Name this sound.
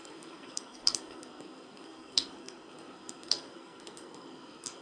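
water tap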